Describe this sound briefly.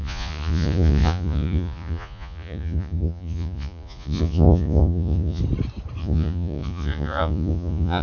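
Wind gusting over the microphone.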